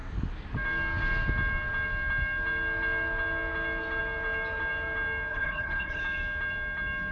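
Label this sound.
crossing bell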